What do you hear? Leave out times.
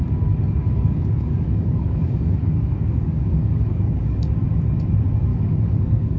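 Cabin noise of an Airbus A350-1000 in flight: a steady, loud low rumble of airflow and its Rolls-Royce Trent XWB engines, with a faint, even whine on top.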